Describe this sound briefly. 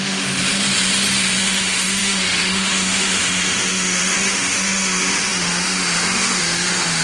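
Light limited super stock pulling tractor's turbocharged diesel engine running flat out as it pulls the sled.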